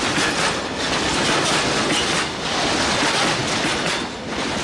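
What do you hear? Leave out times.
Steel wheels of passing railway wagons rolling over a bolted rail joint at close range.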